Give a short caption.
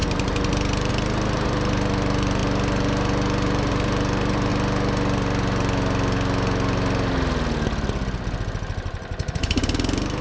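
Petrol rotary lawnmower engine, just pull-started on choke, running steadily at speed.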